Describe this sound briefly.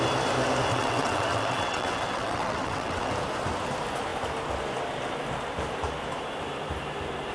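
HO-scale model train running on its track: the wheels of a Proto 2000 GP20 model diesel and its hopper cars rolling on the rails, with the locomotive's motor and gears running smoothly.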